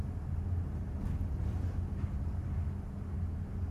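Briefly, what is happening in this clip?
Steady low rumble of an Osaka Metro Nanko Port Town Line (New Tram) automated guideway car running on rubber tyres along its concrete guideway, heard from inside the car.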